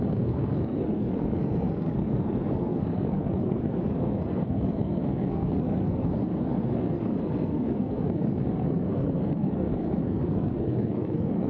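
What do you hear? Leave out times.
Airflow of a paraglider in flight buffeting the camera's microphone: a loud, steady rumble of wind noise with no breaks.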